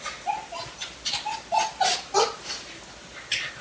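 A dog whining faintly in a string of short, high whines, with a few soft taps.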